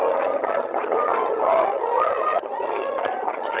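Overlapping voices of a ballpark crowd at a softball game: steady chatter with some calls and shouts rising out of it.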